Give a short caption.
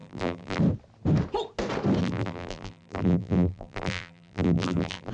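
Dubbed punch-and-kick impact effects of a kung fu film fight.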